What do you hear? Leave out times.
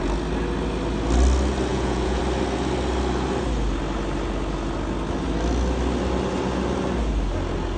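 Diesel engine of an Ajax Fiori self-loading concrete mixer running steadily.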